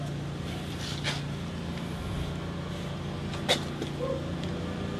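A low, steady hum with two faint, short clicks, one about a second in and one about two-thirds of the way through.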